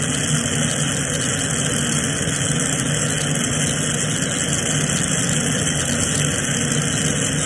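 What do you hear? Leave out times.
Glassblowing bench torch burning steadily with a large flame: an even rushing hiss with a faint low hum under it, as clear glass coiled over the colour is melted in.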